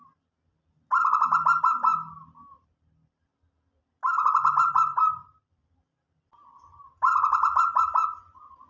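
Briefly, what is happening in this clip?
Zebra dove (local perkutut) cooing.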